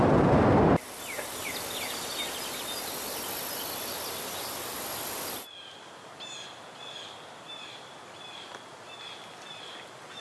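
Surf noise that cuts off about a second in, giving way to forest ambience with a steady high insect buzz and scattered bird chirps. From about halfway it drops to a faint bed in which a small bird calls over and over, about twice a second.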